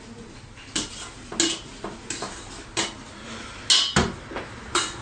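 Metal mixing bowl clinking and scraping as dough is worked loose from it: about seven sharp knocks at irregular intervals, the loudest near four seconds in.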